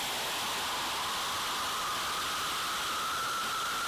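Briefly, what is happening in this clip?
Small oxygen-fed hybrid rocket motor firing through a 3D-printed steel aerospike nozzle.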